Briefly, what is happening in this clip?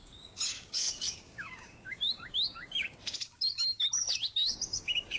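Female Oriental magpie-robin whistling, the call a female uses to draw males.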